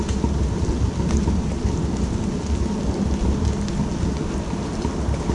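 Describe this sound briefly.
Steady rain falling in woodland, with a heavy low rumble underneath.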